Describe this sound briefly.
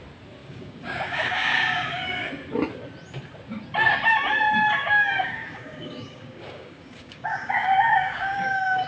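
Roosters crowing.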